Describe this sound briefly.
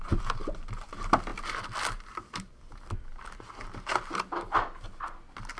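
Foil-wrapped baseball card packs crinkling and clattering as they are taken out of a cardboard hobby box and stacked on a table, in irregular rustles and taps.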